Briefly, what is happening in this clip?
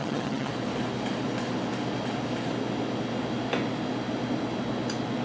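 Imarku 8-inch chef's knife slicing rolled basil into a chiffonade, the blade tapping the cutting board in a quick, steady rhythm of light clicks. A steady low hum runs underneath.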